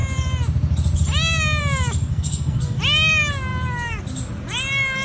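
Domestic cat meowing four times, a call about every one and a half seconds, each meow dropping in pitch at its end.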